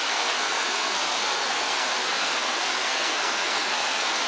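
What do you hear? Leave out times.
A stream cascading down a small stone-walled fall into a pool: a steady, even rush of falling water.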